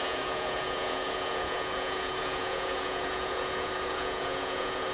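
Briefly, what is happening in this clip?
Metal spinning machine forming an aluminium pot blank.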